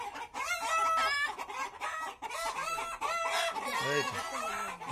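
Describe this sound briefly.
A flock of caged Kadaknath chickens clucking, with roosters crowing among them.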